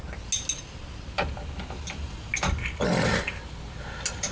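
Scattered sharp metal clinks as an air impact wrench's socket and extension are worked onto the rear driveshaft flange bolts, with one short, louder rough burst about three seconds in.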